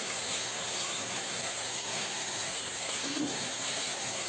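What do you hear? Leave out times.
Heavy monsoon rain falling steadily, a dense, even hiss of a downpour.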